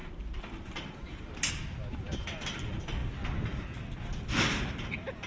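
Indistinct voices murmuring over a low, steady outdoor rumble, with scattered light knocks and two short hissing rushes, the louder one just past the middle.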